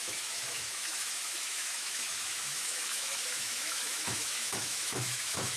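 Fermented chang'aa brew pouring out of plastic drums and splashing onto a flooded floor, a steady rush of liquid. Four louder splashes come in quick succession near the end as a wooden pole strikes the pooled brew, then the sound cuts off suddenly.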